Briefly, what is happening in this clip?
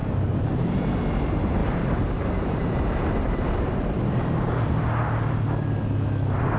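Kawasaki Ninja 300's parallel-twin engine running while riding, its pitch falling and rising with throttle and gear changes, over a heavy low rumble of wind on the microphone.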